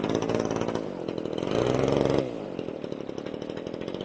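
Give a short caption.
26cc two-stroke petrol engine of a radio-controlled Seafire model plane running with its propeller buzzing.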